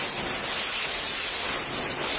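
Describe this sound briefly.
High-pressure washer jet spraying water against a truck's fuel tank and cab panels: a steady, loud hiss of spray.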